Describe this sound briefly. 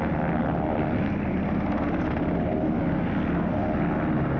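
US Army UH-60M Black Hawk helicopter taxiing, its twin turboshaft engines running and its four-blade main rotor and tail rotor turning, in a steady loud rotor and turbine drone.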